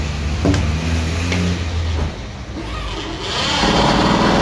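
A small motor-driven machine: a low steady hum with a click about every two-thirds of a second, then about a second from the end a louder, higher run of the motor.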